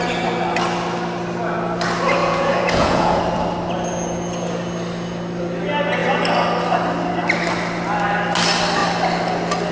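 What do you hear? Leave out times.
Badminton rackets striking a shuttlecock in a large echoing sports hall.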